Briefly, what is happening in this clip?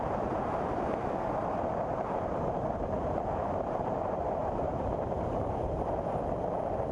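Bristell NG5 light aircraft's engine and propeller running steadily as it rolls along a grass airstrip, mixed with wind noise on the microphone.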